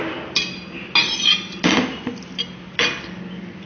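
Steel spoon clinking against stainless steel bowls, a handful of sharp clinks with a short metallic ring, the loudest about two seconds in.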